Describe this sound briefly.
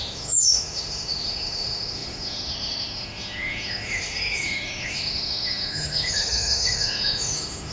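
Woodland birds singing and calling: a buzzy trill that comes back again and again, mixed with other chirps.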